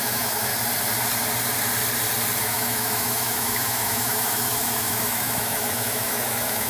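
New York strip steaks sizzling on a hot ridged grill pan, a steady, even hiss.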